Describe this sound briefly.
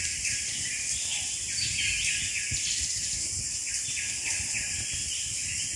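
Outdoor chorus of many birds chirping rapidly over a steady high-pitched insect hum, with a low rumble underneath.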